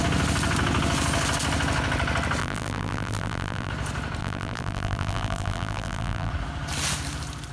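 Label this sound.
engine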